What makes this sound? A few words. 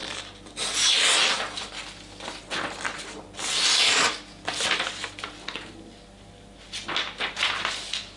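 knife sharpening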